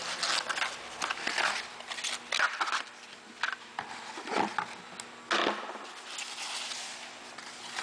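Cardboard box and tissue paper being handled during unpacking: irregular crinkling and crackling with light knocks, the sharpest in the middle, then a softer rustle of paper near the end.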